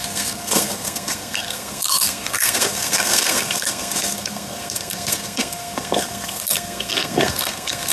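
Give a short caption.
A person chewing mouthfuls of butter-flavored Jiffy Pop popcorn, with irregular crunches and sharp crackles all through. A faint steady hum lies underneath.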